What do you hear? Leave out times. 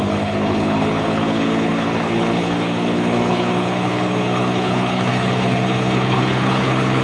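Suzuki GSX-S150's single-cylinder engine running steadily at road speed under the rider.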